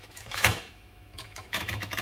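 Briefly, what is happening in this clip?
Paper being fed into an Olivetti Lettera 22 typewriter by turning its platen roller: a few light clicks from the roller mechanism.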